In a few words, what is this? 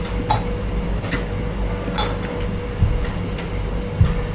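eating mouth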